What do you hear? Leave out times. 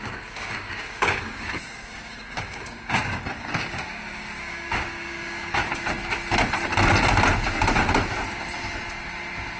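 Dennis Elite 6 refuse truck with its Terberg TA-DE bin lift cycling, over a steady hydraulic and engine hum. Wheelie bins are lifted and tipped into the rear hopper, with three loud spells of banging and clattering as the bins knock and the rubbish drops in.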